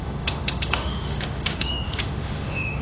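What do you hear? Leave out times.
Metal hand tools clicking and clinking irregularly at a motorcycle's rear wheel hub as the wheel bolts are worked and tightened, with short metallic pings among the clicks.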